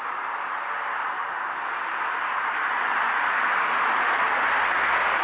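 A road vehicle passing: tyre and road hiss that swells to its loudest about four and a half seconds in, with a low engine rumble joining near the peak.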